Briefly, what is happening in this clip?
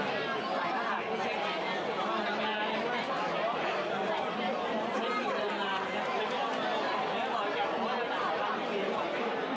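Several people talking at once: steady overlapping chatter with no single clear voice standing out, in a reverberant hall.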